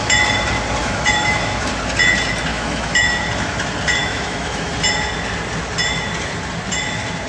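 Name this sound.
train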